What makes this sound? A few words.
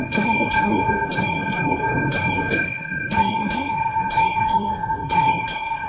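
crossing bell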